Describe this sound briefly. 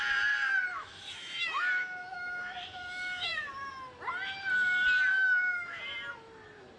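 Cats yowling at each other face to face.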